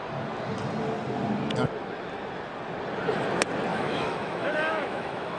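Steady ballpark crowd murmur, with one sharp pop a little after halfway as the pitch smacks into the catcher's mitt on a checked swing.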